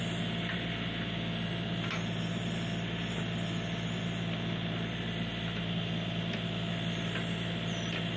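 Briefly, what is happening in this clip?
John Deere 3032E compact tractor's three-cylinder diesel engine running at a steady speed while the 370B backhoe digs out a stump, with a few sharp knocks scattered through.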